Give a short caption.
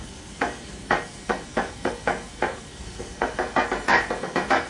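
A pen tapped against a tabletop in a steadily accelerating rhythm.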